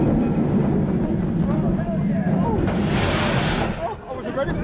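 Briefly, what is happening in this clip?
Montu inverted roller coaster train running along the track with a steady loud rumble and wind.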